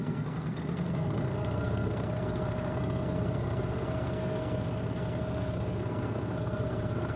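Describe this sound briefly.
Gladiator 9.8 hp outboard motor running steadily.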